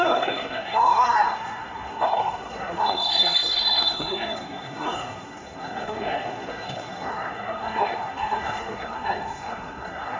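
Several people's voices talking and calling out, in bursts throughout. About three seconds in, a brief steady high-pitched tone sounds for about a second.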